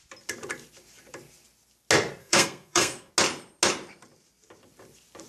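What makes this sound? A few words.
impact screwdriver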